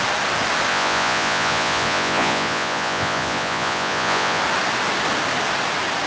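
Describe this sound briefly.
Heavy downpour.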